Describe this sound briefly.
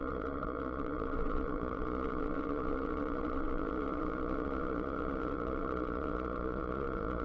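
Motorcycle engine running at a steady, even speed while riding slowly.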